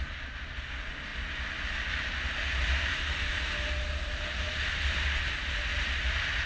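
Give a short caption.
ATV riding along a rough dirt trail: engine and tyre noise buried under heavy wind buffeting on the camera microphone.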